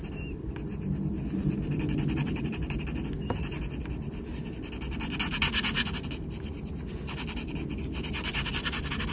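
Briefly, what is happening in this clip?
Graphite pencil shading on paper: quick back-and-forth strokes scratching and rubbing steadily, with a few short pauses.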